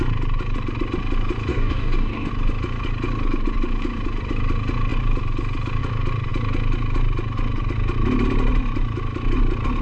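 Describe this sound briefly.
2020 KTM 300 XC-W TPI's single-cylinder two-stroke engine running steadily, with three short revs.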